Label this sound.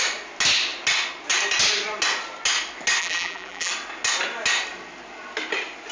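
hammer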